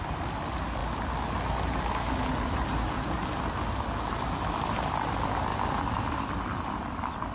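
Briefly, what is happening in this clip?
Road traffic on a cobblestone street.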